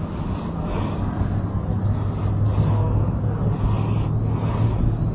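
Insects calling: a pulsing call that repeats about once a second over a steady high tone, with a low hum underneath.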